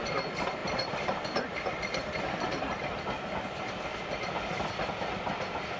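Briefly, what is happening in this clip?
Steam train running on the line.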